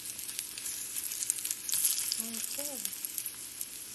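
Battered banana slices sizzling and crackling as they fry in shallow oil in a skillet, with a denser flurry of crackles about one and a half seconds in.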